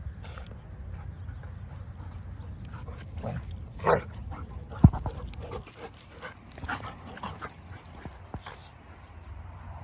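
Two dogs, a German shepherd and a tan-and-white dog, play-fighting, with scattered short vocal calls throughout. The loudest is a brief call about four seconds in, and a sharp knock follows just after five seconds.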